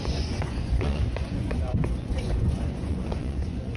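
Footsteps on a hard floor, a sharp click roughly every half second, over a steady low background rumble and faint voices.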